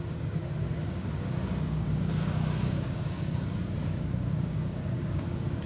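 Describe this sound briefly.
Steady low hum and rumble of background noise.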